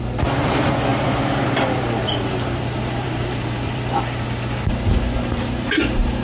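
Cumin seeds and garlic sizzling in hot oil for a dal tempering (chhonk). The sizzle starts suddenly about half a second in and runs on steadily, with a few sharp knocks of a utensil against the pan.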